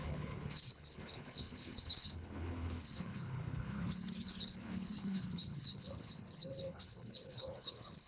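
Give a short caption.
Mountain white-eyes (pleci montanus) chattering in a busy flock, with fast, high-pitched twittering trills that barely pause.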